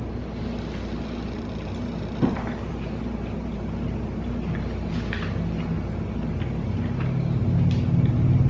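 A steady low hum that swells louder over the last few seconds, with one sharp knock about two seconds in and a few faint ticks after it.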